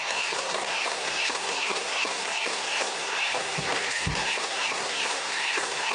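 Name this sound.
toy dart gun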